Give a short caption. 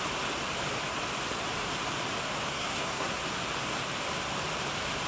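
Small woodland waterfall, two cascades spilling over mossy rocks into a pool: a steady rush of falling water that does not change.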